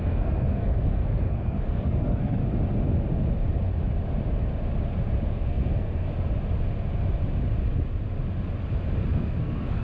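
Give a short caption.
Steady low rumble of a car driving: road and engine noise, with a faint steady hum on top.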